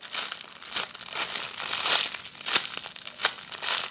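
Clear plastic packaging bag crinkling as hands grip and turn a squishy toy inside it, in irregular rustling bursts.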